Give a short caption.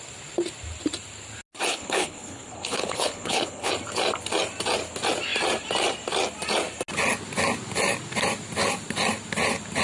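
Coconut being scraped by hand on a coconut scraper blade.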